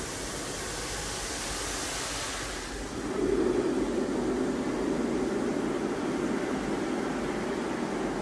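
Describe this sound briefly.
Automatic tunnel car wash heard from inside the car: water spraying and running over the roof and windows as a steady rush.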